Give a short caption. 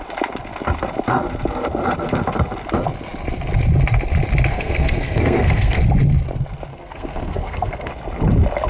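Muffled underwater sound picked up through a camera's waterproof housing while swimming.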